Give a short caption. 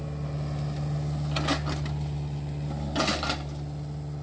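Yanmar mini excavator's diesel engine running steadily under work, with a string of sharp cracks and snaps as palm fronds and stems break under the arm and tracks.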